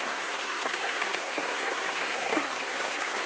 Streamlet/stream water
Recording of a streamlet in the countryside